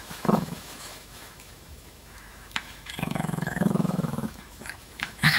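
Shih Tzu giving a low growl, a little over a second long, midway through while it rolls and wriggles in play on a duvet. A few short scuffles before and after.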